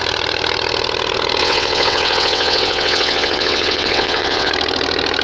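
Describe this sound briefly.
Curtiss-Wright CW-1 Junior's small pusher aero engine running steadily at full power as the plane takes off and climbs out.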